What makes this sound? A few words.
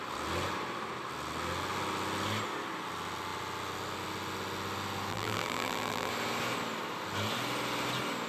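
diesel engine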